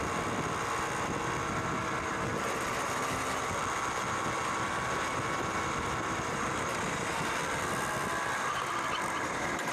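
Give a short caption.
Motorcycles running at road speed: steady engine and road noise.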